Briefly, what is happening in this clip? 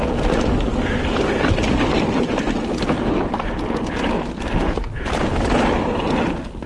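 Mountain bike riding fast down a gravel trail: wind rushing over the microphone and tyres crunching on gravel, with a stream of small clicks and knocks as the bike clatters over bumps. The level dips briefly a few times, around the turns.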